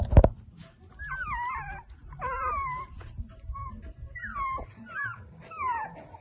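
Three-week-old puppy whimpering: a string of short, high whines that bend up and down in pitch. Two sharp knocks come near the start.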